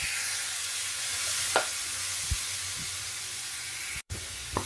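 Chopped onion, leek, tomato and carrot sizzling steadily in hot olive oil in a stainless steel pot, with a few light knocks. The sound drops out for an instant near the end.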